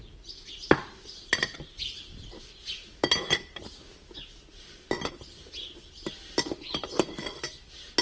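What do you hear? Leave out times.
Screwdriver scraping and knocking inside the steel bowl of an MTZ-2022.3 tractor's oil centrifuge rotor while it is being cleaned. Metal clinks and knocks come at irregular intervals.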